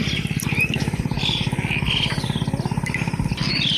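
Scattered short, high bird chirps over a faint, low, rapid and very even throbbing drone.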